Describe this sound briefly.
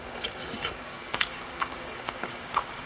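Eating sounds.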